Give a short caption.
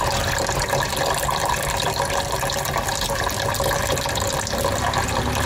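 Thin stream of water from a small pump-fed tabletop fountain falling from its spout into the water-filled basin, splashing steadily.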